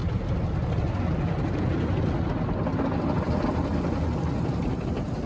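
Tunnel car wash cloth brushes scrubbing over the car's windows and body amid water spray, heard from inside the car as a steady, deep rumbling wash noise.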